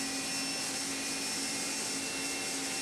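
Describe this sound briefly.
Okuma MB-5000HII horizontal machining centre at work, its spindle turning a small coated cutter against the workpiece: a steady mechanical whine over a strong hiss, with several held tones that stay level throughout.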